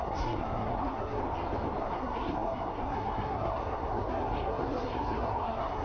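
Kyoto subway train running between stations, heard from inside the carriage: a loud, steady rumble of wheels and running gear on the track.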